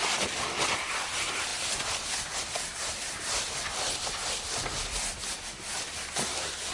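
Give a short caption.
A cloth wiping a countertop: continuous rubbing in quick back-and-forth strokes.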